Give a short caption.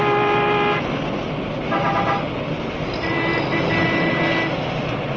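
City street traffic.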